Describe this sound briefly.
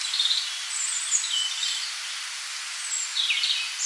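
Birds chirping in scattered short, high calls and quick falling notes over a steady hiss, with no low sound at all.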